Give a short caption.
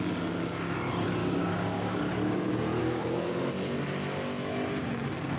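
A pack of street stock race cars running on a short oval, their engines climbing in pitch as they accelerate and dropping as they lift off, over and over as the field laps. Several engines sound at once and overlap.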